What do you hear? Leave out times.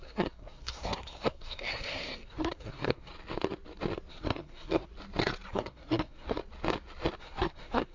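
Hard clear ice being chewed close to the microphone.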